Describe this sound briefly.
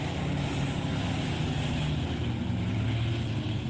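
Engines of a field of enduro-class trucks racing, running hard in a continuous drone, with pitch rising and falling as trucks accelerate, lift and pass.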